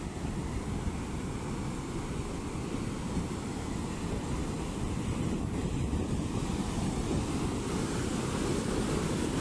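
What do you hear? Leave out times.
River water rushing through rapids along an earthen embankment, with wind buffeting the microphone.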